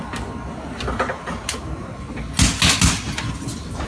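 Paintball gun firing three or four quick, sharp shots in a row, bunched within about half a second a little past the middle.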